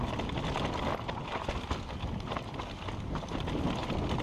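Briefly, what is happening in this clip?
Mountain bike riding fast down a dry, rocky dirt trail: tyres on loose stones and the bike rattling over bumps, with wind rushing over the microphone.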